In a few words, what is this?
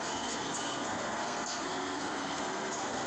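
bird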